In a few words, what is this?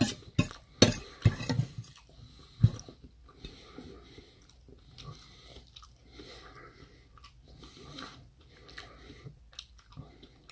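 spoon and bowl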